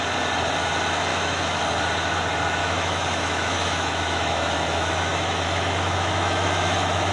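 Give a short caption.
Caterpillar D8R bulldozer's six-cylinder diesel engine running steadily under load as it pushes soft, wet material.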